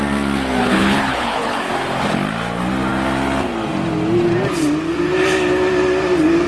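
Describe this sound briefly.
Side-by-side UTV race car's engine revving hard, its pitch climbing and dropping again and again as it accelerates out of corners and lifts off.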